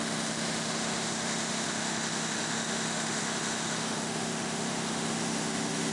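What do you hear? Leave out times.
MEP-002A 5 kW military diesel generator running steadily under an electric load, without bogging down.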